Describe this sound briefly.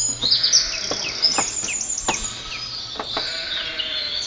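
Small birds chirping in quick high trills over a steady outdoor background hiss, with a few short knocks or scuffs scattered through.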